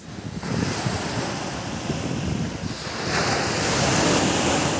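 Surf washing onto a beach, swelling to a louder wash about three seconds in, with wind buffeting the microphone. A brief knock at the very start.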